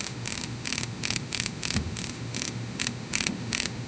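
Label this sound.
cicada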